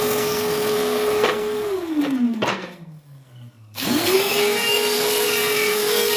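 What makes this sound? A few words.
trim router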